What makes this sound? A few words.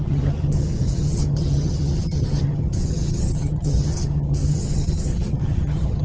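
spray can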